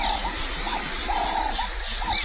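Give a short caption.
Crickets trilling in a steady, dense chorus.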